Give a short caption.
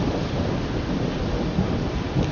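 Thunderstorm: deep rolls of thunder swell and fade several times over the steady hiss of heavy rain.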